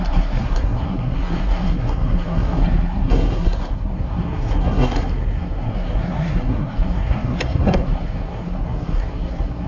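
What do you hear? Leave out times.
Steady low rumble of wind and road noise on a bike-mounted camera's microphone while cycling along a city street, with a few sharp clicks and knocks scattered through it.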